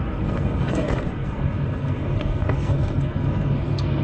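Steady low hum of a boat motor over water and wind noise, with a few scattered clicks and knocks, the sharpest about a second in.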